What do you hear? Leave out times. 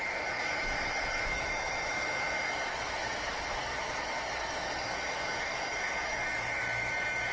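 Craft heat tool (heat gun) blowing steadily as it dries wet modeling paste on a paper tag: an even rush of air with a steady high-pitched whine.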